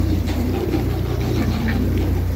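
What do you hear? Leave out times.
Pigeons cooing in low, wavering notes over a steady low hum.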